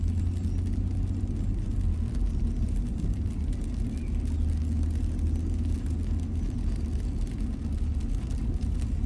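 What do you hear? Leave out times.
A car driving, heard from inside the cabin: a steady low rumble of engine and tyres on wet road, with light scattered ticks of rain on the windscreen.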